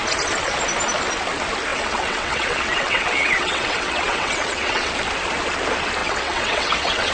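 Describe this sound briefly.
Steady rush of flowing water, like a stream, with a few short bird chirps scattered through it.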